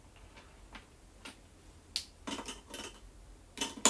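Light, sparse clicks and taps, a few about half a second apart, then a denser run of them with a brief murmured syllable about two and a half seconds in.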